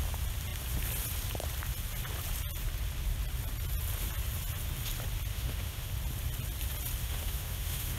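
Wind rumbling on the microphone over a faint, steady hiss of light rain just starting to fall, with a few faint ticks.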